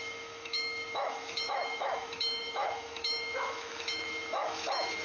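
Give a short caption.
A dog barking over and over in short, irregular volleys with brief pauses, over a few faint steady hums.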